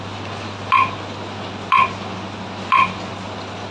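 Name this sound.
metronome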